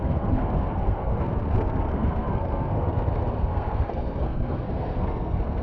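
Loud, steady wind buffeting the microphone at skiing speed, mixed with the rushing hiss of skis sliding over snow.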